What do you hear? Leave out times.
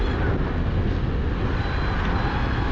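Wind rushing over the microphone of a moving electric scooter.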